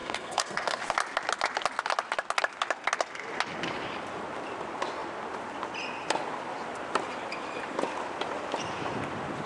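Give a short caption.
Tennis balls being struck and bouncing on outdoor hard courts: scattered sharp pops through a steady outdoor background.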